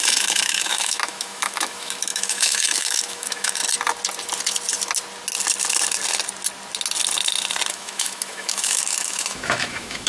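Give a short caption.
Plastic housing and circuit boards of a car heater control unit being handled and pulled apart: a quick run of small clicks, taps and rattles as the boards come free of the housing.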